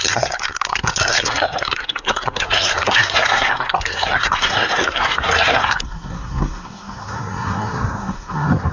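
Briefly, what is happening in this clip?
Water splashing and churning against a plastic sea kayak's hull under paddle strokes, close up at the waterline.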